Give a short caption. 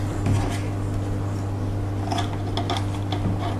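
Light plastic clicks and taps from hands fitting a gimbal damping plate with rubber mounts and zip ties onto a DJI Phantom 2 quadcopter's plastic body.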